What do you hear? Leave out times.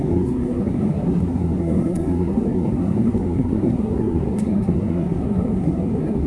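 Airliner cabin noise at cruise: a loud, steady low rumble of jet engine and airflow noise with a faint steady whine above it.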